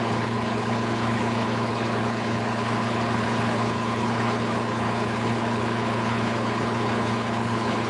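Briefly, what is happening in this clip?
Engine-driven circular sawmill running at a steady speed, its large blade spinning on belt drives while sawing white pine. The hum holds one even pitch throughout.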